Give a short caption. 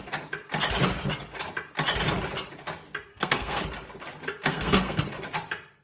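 A 10 HP Tecumseh single-cylinder snowblower engine is being cranked by its recoil pull-starter, with the choke on and the throttle at full, as a cold start.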